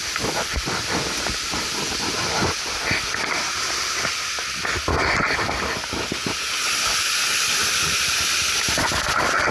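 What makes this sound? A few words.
waterfall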